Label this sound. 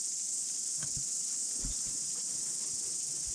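insects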